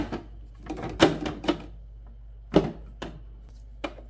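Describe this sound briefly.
Plastic sauce bottles and clear plastic refrigerator door bins knocking and clicking against each other as bottles are set in and shifted around, in irregular clusters of sharp taps and thunks.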